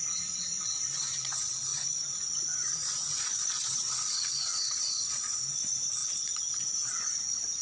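Steady high-pitched drone of insects, with a few faint clicks about two and a half to three and a half seconds in.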